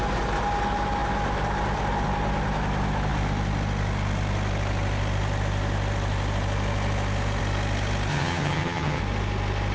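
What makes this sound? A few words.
truck engine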